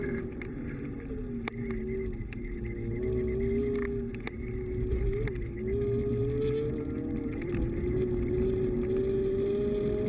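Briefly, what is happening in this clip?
Xiaomi M365 Pro electric scooter riding along a street, with heavy wind rumble on the microphone and road noise.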